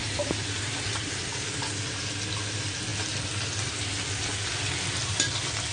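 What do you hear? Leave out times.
Chicken wings frying in hot oil in a wok, a steady sizzle with a few sharp clicks.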